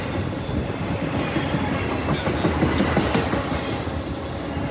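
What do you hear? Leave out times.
A long string of autorack freight cars rolling past at close range.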